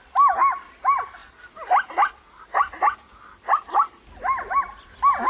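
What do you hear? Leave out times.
Zebra barking.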